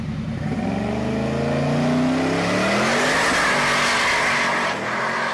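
Chevrolet Camaro's twin-turbo V8 idling, then revving up about half a second in and held at high revs while the rear tyres spin and squeal in a smoky burnout. The revs dip briefly about four and a half seconds in.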